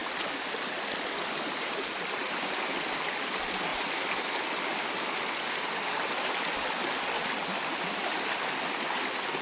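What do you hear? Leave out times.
Small rocky creek running over stones and through shallow riffles.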